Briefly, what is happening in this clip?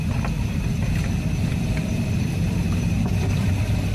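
A steady low outdoor rumble.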